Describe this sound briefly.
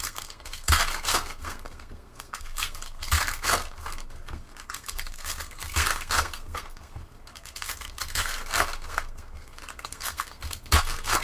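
Panini Prizm basketball trading cards being handled: cards sliding, flipped and tapped onto stacks on a table in irregular clicks and rustles, with crinkling of foil pack wrappers.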